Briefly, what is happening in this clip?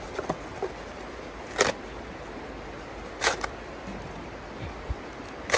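Hands working kindling in a small steel wood stove's open firebox: a few light rustles and ticks.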